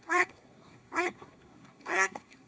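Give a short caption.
A duck quacking.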